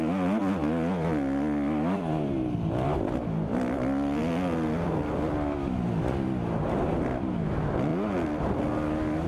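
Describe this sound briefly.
Motocross bike engine under hard riding, its pitch repeatedly climbing as the throttle is opened and dropping on gear changes and when the rider backs off.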